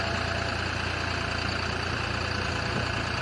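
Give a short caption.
Tractor engine running steadily while driving the hydraulic rotating brush that sweeps sand dust off solar panels.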